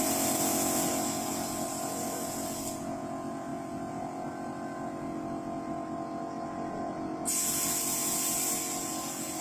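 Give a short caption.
Paint spray gun hissing in three long bursts as it sprays shading paint along a card stencil held against the wall. Under the bursts is a steady motor hum with several pitched tones, starting just after the first burst.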